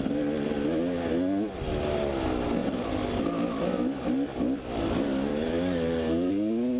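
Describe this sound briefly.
Motocross bike engine revving as it rides over rough track, pitch climbing and falling over and over as the throttle opens and shuts, with brief drops at each throttle-off.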